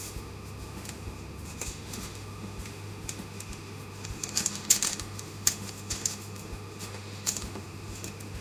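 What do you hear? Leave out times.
Lamb ribs on baking paper being coated by hand in a sticky glaze: scattered small wet clicks and paper crackles.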